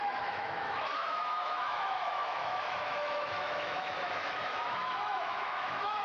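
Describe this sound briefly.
Basketball dribbled and bouncing on a hardwood gym floor, under a steady hubbub of indistinct spectator voices echoing in the hall.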